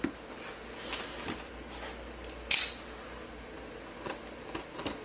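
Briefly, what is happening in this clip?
Cardboard mailing box being handled, turned over and slit open along its taped flap with a knife blade: scattered taps, rustles and scrapes.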